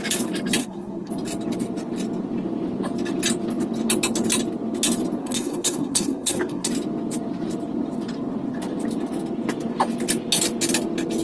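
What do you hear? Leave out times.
Irregular metallic clicks and clinks of hand tools and bolts as the bumper bolts of a steel aftermarket front bumper are snugged and tightened.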